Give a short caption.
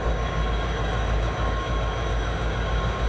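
Diesel-electric freight locomotive running with a steady whine.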